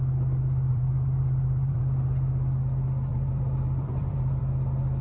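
Steady low drone of a vehicle cruising at highway speed, heard from inside the cab: engine and road noise with a strong, unchanging low hum.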